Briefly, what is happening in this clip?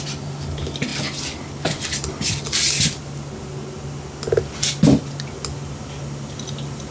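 Steady low hum of a quiet room.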